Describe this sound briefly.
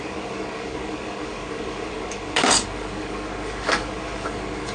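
Evolution Rage 5-S table saw cutting plywood sheet along the fence.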